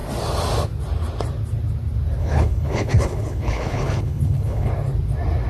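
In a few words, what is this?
handling noise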